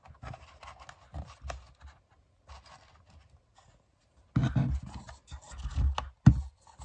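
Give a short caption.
Handling noise from unpacking drone gear: a nylon carrying bag and a plastic drone remote controller being picked up and moved about, with irregular rustling, scraping and light knocks in short bunches between quiet gaps.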